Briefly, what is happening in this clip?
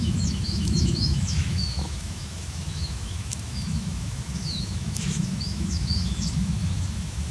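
Outdoor ambience: a low, uneven rumble of wind on the microphone.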